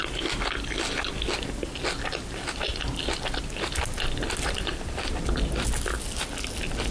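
Close-miked chewing of a mouthful of crunchy lettuce salad: a steady run of small, crisp crunches.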